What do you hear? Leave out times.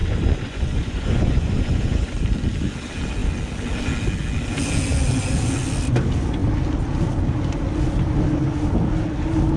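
Steady wind rush and buffeting on the microphone of a camera moving at speed.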